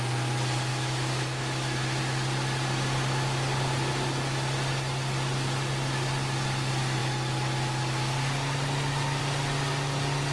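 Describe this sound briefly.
Outboard motor of an inflatable Zodiac boat running steadily.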